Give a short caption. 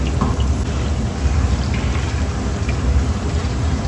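Battered pork pieces deep-frying in a wok of hot oil: a steady sizzle with a few faint scattered pops.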